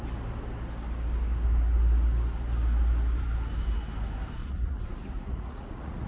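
Low, uneven rumble of wind buffeting the camera's microphone, swelling about one and a half seconds in, with faint light ticks in the background.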